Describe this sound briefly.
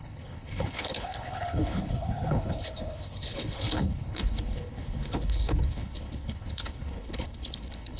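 Scattered sharp knocks, about five, over a steady high insect buzz.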